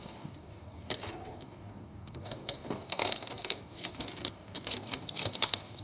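Needle-nose pliers picking and pulling at the braided wire-mesh cover of a semi-truck exhaust flex pipe: small metallic clicks and scrapes. They come in clusters about half a second in, around two and a half seconds in, and again near the end.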